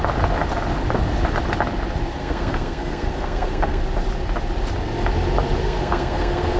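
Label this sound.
dog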